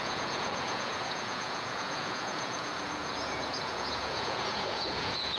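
Steady rumble of traffic on the highway bridge overhead, with a thin steady high whine and a few faint chirps about four and a half seconds in.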